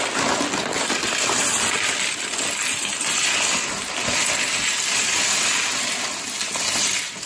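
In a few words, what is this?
LEGO bricks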